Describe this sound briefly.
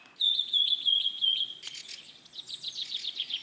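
Birds chirping in a dense, busy chorus of short high notes.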